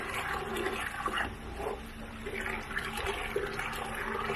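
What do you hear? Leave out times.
Steady rush of flowing water or liquid.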